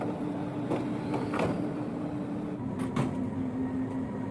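A running engine's steady hum with a held tone, and sharp metallic knocks about one and a half and three seconds in from tools at the truck's starter.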